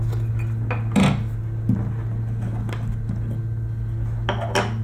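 Plastic camera body cap and lens rear cap being twisted off, with the caps and the lens set down on a wooden table: a few sharp clicks and knocks, the loudest about a second in, over a steady low hum.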